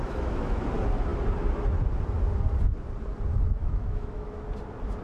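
Tram running: a loud, steady low rumble with a faint steady whine over it.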